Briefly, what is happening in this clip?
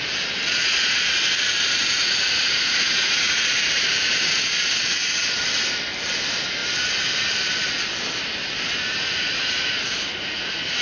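LEGO Mindstorms NXT servo motors and their plastic gear trains whining as the robot drives and steers, the pitch wavering up and down as the proportional wall-following control keeps changing the wheel speeds.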